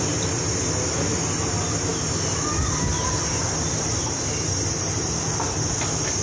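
Outdoor town ambience heard from high up: a steady low rumble of distant traffic under a steady high-pitched hiss.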